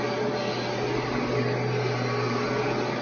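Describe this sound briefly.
Kirby G5 upright vacuum cleaner running steadily with a low motor hum as it is pushed over carpet.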